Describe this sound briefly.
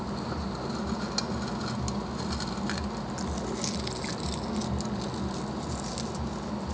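Small black glassy lumps being shifted about in a palm, giving scattered faint clicks and brief rustles over a steady low hum.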